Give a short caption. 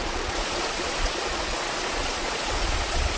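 Shallow river running steadily over rocks.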